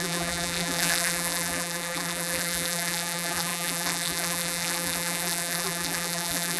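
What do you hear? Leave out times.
Band sawmill running steadily with a constant hiss while a large beam of hardwood is guided along the blade.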